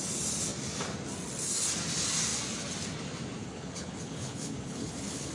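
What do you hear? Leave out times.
Foam lance spraying foam onto a motorcycle, a hissing spray that swells and eases several times as the jet is worked over the bike, over a steady low machine hum.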